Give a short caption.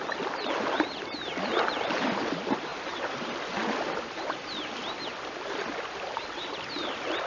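Hand squeezing and folding wet, sticky pita dough in an aluminium pot.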